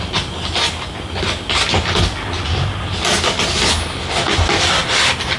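Cardboard box being handled and opened: the flap and the white cardboard insert rubbing and sliding out, with scraping and rustling and a few sharper clicks of the card.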